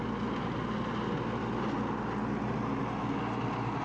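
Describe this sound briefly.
JCB 3DX backhoe loader's Kirloskar diesel engine running under load as the front loader bucket pushes and levels gravel.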